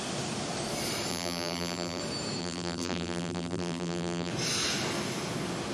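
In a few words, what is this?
subway train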